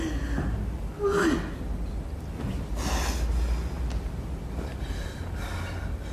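A woman crying: a short whimper, then a higher sob that falls in pitch, followed by gasping, sighing breaths.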